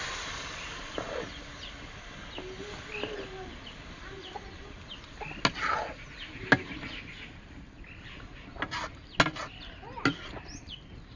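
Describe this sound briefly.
Water hissing and bubbling in a hot steel kadhai of rice and vegetables just after it was poured in.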